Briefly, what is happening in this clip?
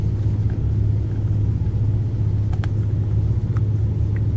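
Steady low drone of a ship's engine running, unbroken throughout. A few faint clicks come from a dog gnawing on a chew.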